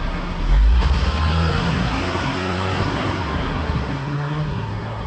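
City road traffic: a steady rush of passing vehicles over a low engine rumble, loudest about half a second in and easing slightly toward the end.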